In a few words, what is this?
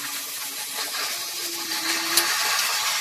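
gas torch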